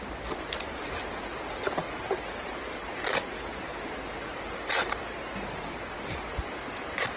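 Three sharp snaps a second or two apart, with lighter ticks between them, over a steady faint hiss.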